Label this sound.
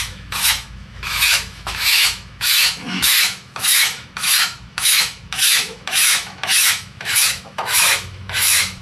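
wood scraper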